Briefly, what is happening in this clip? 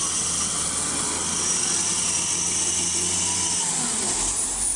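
Diesel engine of a Lonking CDM833N wheel loader running as it scoops and loads sand, its engine note shifting several times.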